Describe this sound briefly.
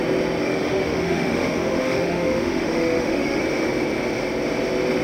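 Toyota truck engine running at speed.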